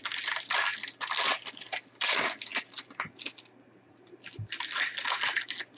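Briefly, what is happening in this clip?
Trading-card pack wrappers being torn open and crinkled by hand, one pack after another. The sound is a crackly rustle that comes in repeated bursts with short pauses between.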